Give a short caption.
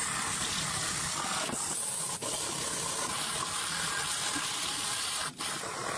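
Abrasive paper scrubbed by hand over a steel gun receiver tube.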